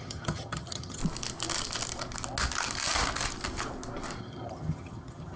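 Crinkling and crackling of plastic as trading cards and a clear plastic card sleeve are handled, loudest in a burst about two and a half seconds in.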